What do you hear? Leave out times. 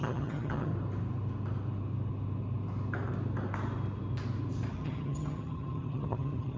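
Table tennis rallies: the ball clicking back and forth off the paddles and the table in quick irregular runs of sharp ticks, with short pauses between points.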